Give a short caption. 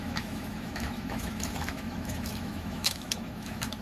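Clear plastic packaging of a beaded necklace crinkling and clicking as it is handled and laid down.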